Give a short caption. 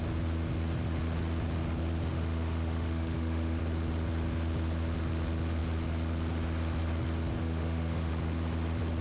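Cessna 172's piston engine and propeller in flight, a steady, unchanging drone with a strong low hum.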